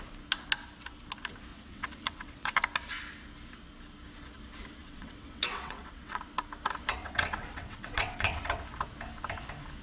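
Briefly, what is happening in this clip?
Plastic air-cleaner back plate being fitted onto a generator carburetor and its screws started by hand: scattered light clicks and rattles of plastic and small metal parts.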